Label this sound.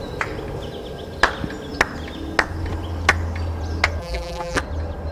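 knocking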